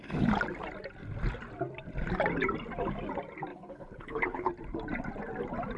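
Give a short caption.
Scuba diver's breathing heard underwater: the regulator's hiss and bursts of exhaled bubbles, with a few brief pauses.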